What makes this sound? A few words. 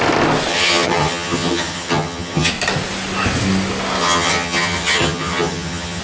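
record player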